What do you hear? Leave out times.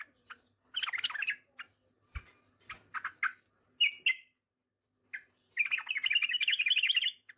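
Yellow-vented bulbul singing vigorously.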